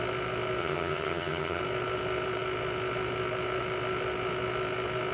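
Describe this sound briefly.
Bridgeport milling machine running steadily in low range at its slowest spindle speed, a constant hum with a steady whine, as the spindle turns in reverse to back a spiral-fluted tap out of a freshly tapped hole in cast bronze.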